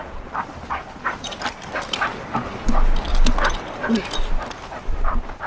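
Dogs calling in short sounds while running on leashes, over a quick patter of footsteps on sand. Low rumbles on the microphone come several times in the second half and are the loudest thing heard.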